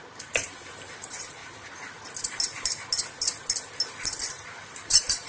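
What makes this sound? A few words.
bangles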